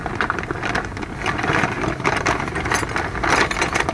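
A plastic bag of drum-brake hardware (springs and adjuster pieces) being handled: plastic crinkling and small metal parts clicking and rattling together in irregular quick bursts.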